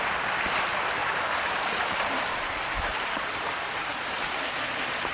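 River water rushing steadily, with a few light clicks.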